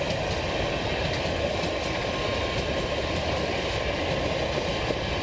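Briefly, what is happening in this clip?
A long freight train of cement hoppers and boxcars rolling past, with steady wheel-on-rail noise and clatter.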